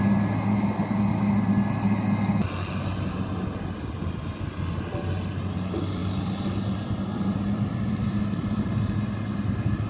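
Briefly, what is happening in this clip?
Caterpillar 120K motor grader's diesel engine running steadily under load.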